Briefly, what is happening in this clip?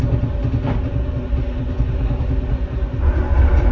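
Steady low drone of a passenger ferry under way, heard inside a small onboard washroom.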